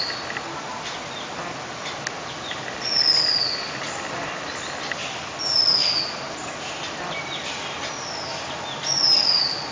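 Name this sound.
bird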